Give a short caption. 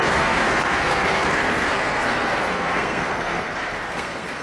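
Audience applauding right after the final chord of a Baroque concerto, starting suddenly, holding steady.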